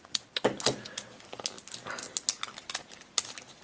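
Fingers handling a plastic surprise egg and peeling its clinging plastic wrap: a run of small, irregular plastic clicks and crinkles.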